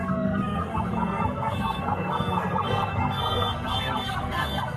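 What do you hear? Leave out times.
Several sirens sounding at once.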